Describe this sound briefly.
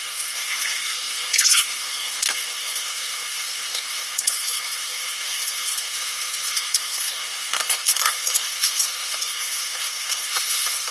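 Scattered small clicks and taps of a screwdriver and hard plastic parts on a COM2003 steering column switch module as it is unscrewed and taken apart.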